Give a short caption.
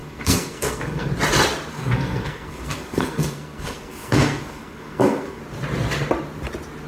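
Irregular knocks, bumps and rustling as shoes and a box are handled and rummaged through.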